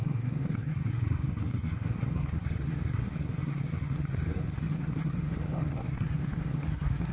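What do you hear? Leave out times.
Harley-Davidson V-Rod Muscle's liquid-cooled V-twin idling through an Akrapovič exhaust.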